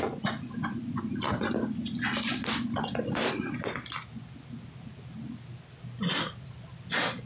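Pit bull in labour breathing heavily, with quick short clicks in the first half and two loud huffing breaths about a second apart near the end.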